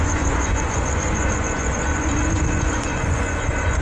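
Florida East Coast Railway diesel locomotive approaching at a distance: a steady low rumble.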